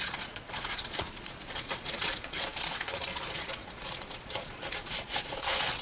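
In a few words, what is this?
tissue paper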